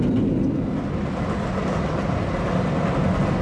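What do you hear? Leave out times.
San Francisco cable car on its street track, with the steady rumble and clatter of the car and the moving cable in the slot beneath the street.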